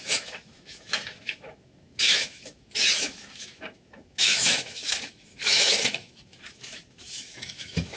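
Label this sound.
knife cutting paper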